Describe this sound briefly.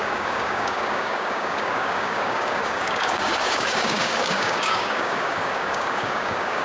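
Swift river water rushing steadily past a rocky bank.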